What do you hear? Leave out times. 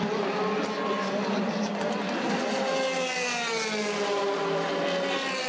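DTM touring cars' 4.0-litre V8 racing engines running at full race revs, one car after another: the engine note falls as each car brakes into the corner and climbs again as it accelerates away, over and over with no break.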